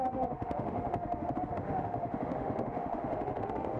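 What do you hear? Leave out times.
Dirt bike engines running at low speed on a rough trail.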